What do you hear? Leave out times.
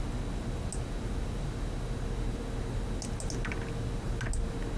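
Sparse clicks of a computer keyboard and mouse in a handful of short clusters, over a steady low hum.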